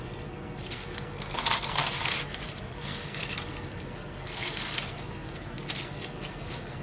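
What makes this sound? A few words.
puff pastry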